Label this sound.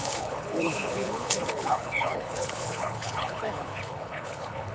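dog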